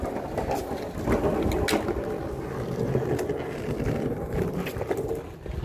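Skateboard wheels rolling over rough pavement, a steady rumble, with a sharp click about one and a half seconds in.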